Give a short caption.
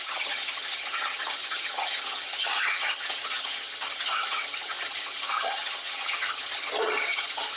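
Chicken pieces sizzling steadily as they fry in oil in a pan, with a few short clinks and knocks of kitchenware.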